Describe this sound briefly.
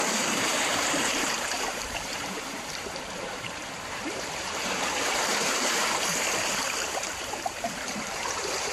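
Small Black Sea waves washing onto rocks and a pebbly shore.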